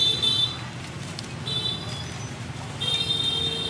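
Steady street-traffic hum with a vehicle horn beeping three times: briefly at the start, again around two seconds in, and a longer toot near the end.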